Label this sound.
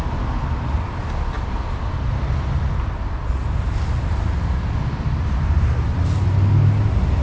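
ambience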